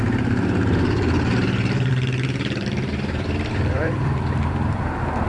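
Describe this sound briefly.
Cruiser motorcycle's engine running as it rides past with car traffic.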